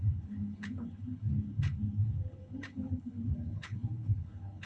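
A clock ticking about once a second: five sharp single ticks over a low, uneven background rumble.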